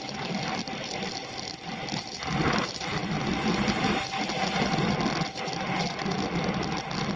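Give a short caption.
Scott Foil road racing bike with a Dura-Ace drivetrain running at race speed, its chain, hubs and tyres making a steady mechanical whirr, picked up through a handlebar-mounted camera.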